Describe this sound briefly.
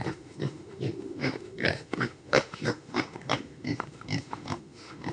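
Pigs eating and grunting, with many quick, irregular crunches and smacks as they chew a treat.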